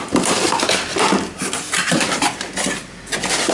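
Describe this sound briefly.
A cardboard laptop box being opened and handled: flaps and card scraping and rubbing, with irregular short knocks as the box is moved about on the table.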